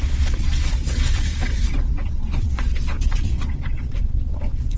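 A paper napkin rubbed across the mouth with a soft rustle for about two seconds, then scattered small clicks and rustles of handling food and chewing, over a steady low hum.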